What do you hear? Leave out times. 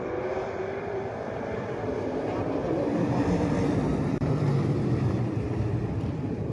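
A field of IMCA Stock Cars' V8 engines racing around a dirt oval, many engines overlapping with pitch rising and falling as they throttle through the turns.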